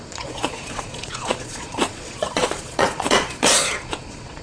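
Metal spoons clinking and scraping in bowls of homemade ice cream and cereal, with chewing. A scatter of short clicks, the loudest about three seconds in.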